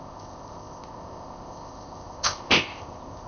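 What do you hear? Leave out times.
A hickory American flatbow being shot: a sharp snap of the string on release.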